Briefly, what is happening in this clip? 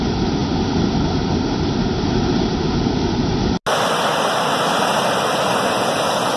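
Canal water pouring over a small weir: a loud, steady churning rush, heavy and deep.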